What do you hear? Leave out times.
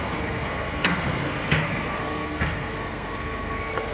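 Large Cat crawler excavator with its diesel engine running steadily.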